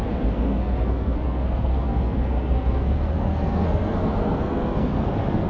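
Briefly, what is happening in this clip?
Street ambience beside a busy multi-lane city road.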